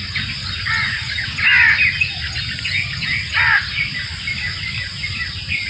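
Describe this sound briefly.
Birds calling.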